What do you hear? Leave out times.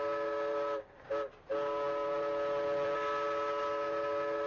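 Train whistle sounding a chord of several steady tones.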